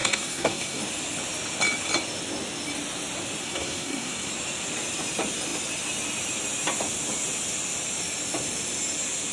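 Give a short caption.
Rotary glass-bottle rinsing machine running: a steady hiss of rinse spray into the inverted bottles, with scattered sharp clinks of glass bottles knocking together in the grippers and on the conveyor.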